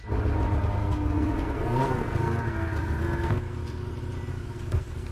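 Ski-Doo snowmobile engine revving as the machine pulls away. About three seconds in it drops to a quieter, steadier run.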